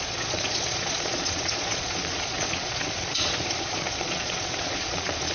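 Breaded eggplant slices deep-frying in oil heated to about 375–400°F, a steady sizzle with fine crackling throughout. One sharp click about halfway through, from the metal tongs.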